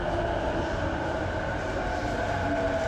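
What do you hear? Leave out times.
Station platform ambience with a steady hum beside a standing 651 series express train.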